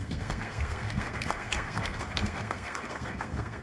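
Audience applauding: a dense patter of many hands clapping that starts abruptly and dies away near the end.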